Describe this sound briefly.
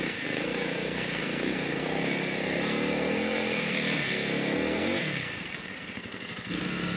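Honda CRF300L's single-cylinder engine running while the bike is ridden over a dirt track, its pitch holding steady for long stretches and shifting with the throttle at other times.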